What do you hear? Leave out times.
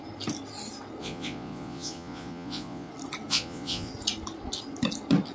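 Eating by hand: fingers squishing rice and curry on plates, with chewing and lip smacks making a run of short wet clicks.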